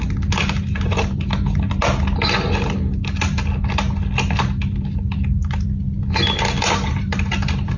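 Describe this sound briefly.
Irregular small clicks and plastic handling noises as an action figure is worked free of its plastic packaging straps, over a steady low hum.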